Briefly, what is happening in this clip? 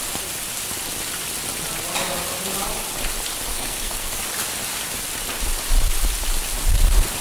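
Steady hiss of falling water, like heavy rain, in a flooded building.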